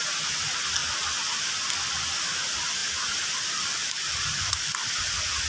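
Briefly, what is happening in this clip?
Steady hiss of rushing water from the waterfall, with a few faint clicks and knocks.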